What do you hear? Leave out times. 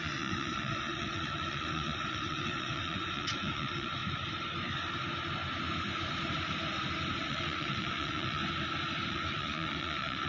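Fiat 640 tractor engine running at steady speed, driving a thresher as it threshes. The tractor and thresher together make a constant mechanical drone, with a steady high whine over it.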